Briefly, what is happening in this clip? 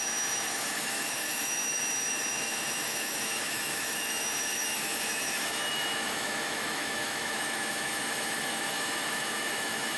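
CNC machining centre running steadily as a thin vertical cutter cuts a curved outline through a wooden panel. The sound is a loud, even rush with a steady whine over it.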